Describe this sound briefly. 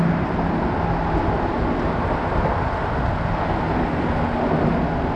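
Steady wind rumble on the microphone.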